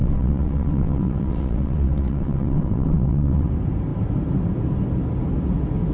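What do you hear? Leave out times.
Steady road rumble of a car driving at a constant speed, heard from inside the cabin.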